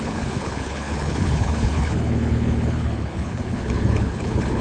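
Mahindra Thar's engine running at low revs as the SUV is eased forward through deep river water after sinking in. Its low note grows stronger about two seconds in, over a constant rush of noise.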